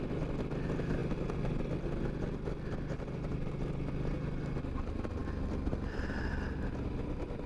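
Suzuki C50's V-twin engine running at road speed, heard from the rider's seat with wind rushing past; its low engine note drops about four and a half seconds in.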